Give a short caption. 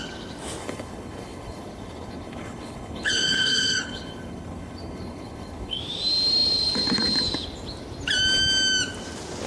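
Black woodpecker calling.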